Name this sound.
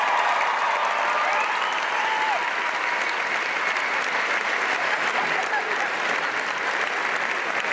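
crowd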